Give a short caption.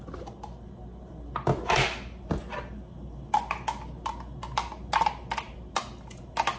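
Personal blender running on tomato and carrot.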